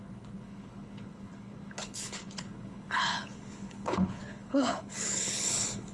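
A plastic snack packet being handled and rustled, with a few light clicks and a brief sharp knock. There is a short breathy noise about three seconds in and a brief vocal sound a little later. About a second of crinkly rustling follows near the end.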